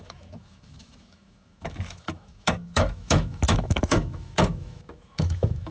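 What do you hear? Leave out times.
A steel repair panel being knocked and pressed into place against a classic Mini's cross member during a test fit.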